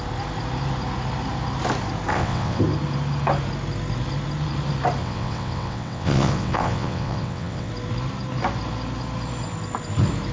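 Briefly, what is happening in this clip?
Yanmar ViO55 mini excavator's diesel engine running steadily, its note shifting as the hydraulics work the log grapple.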